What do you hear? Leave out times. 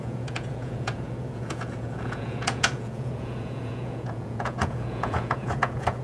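Hand screwdriver turning screws into the plastic hull of a 1983 GI Joe Skystriker toy jet.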